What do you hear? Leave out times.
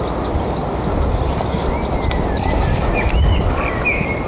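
Outdoor ambience: a steady low background rush with small birds chirping and twittering at intervals.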